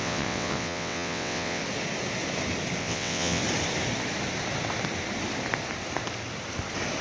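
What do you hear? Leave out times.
Small sea waves breaking and washing onto a sandy shore: a steady surf rush that swells and eases gently.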